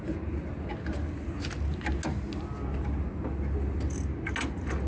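Sharp clicks and taps of fuel-line fittings being handled on a diesel fuel filter housing, one loud click about two seconds in and two more near the end, over a low steady hum.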